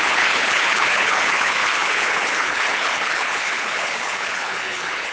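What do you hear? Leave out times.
Large audience applauding.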